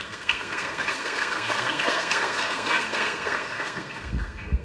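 Audience applauding in a large hall, fading out about four seconds in, followed by a few low thumps near the end.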